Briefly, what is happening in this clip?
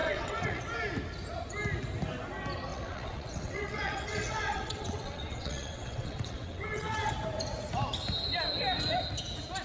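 Gym sounds of a basketball game: the ball dribbling on the hardwood floor, with players and people on the sidelines calling out in an echoing hall.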